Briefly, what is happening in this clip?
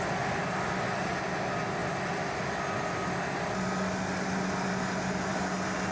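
The 350 hp Detroit Diesel engine of a Cedarapids profiler running steadily under load as the machine mills the surface and feeds its conveyor.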